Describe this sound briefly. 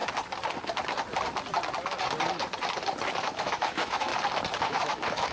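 Hooves of a group of Camargue horses clattering fast and densely on an asphalt road, with the voices of a crowd mixed in.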